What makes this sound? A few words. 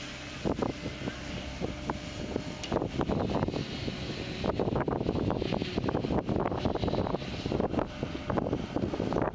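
wind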